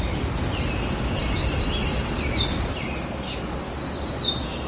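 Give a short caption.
Wild songbirds singing: repeated short, high chirps and trills over a steady low background noise.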